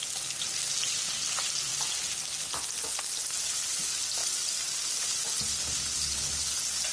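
Freshly added sliced onions sizzling in hot oil with cumin seeds in a kadhai: a steady hiss with scattered small crackles. The sizzle cuts off suddenly near the end.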